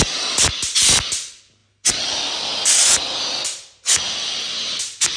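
Steam hissing in spurts from the lance of a Bieffe Farinelli steam cleaner, with several short, louder blasts. It cuts off twice and starts again.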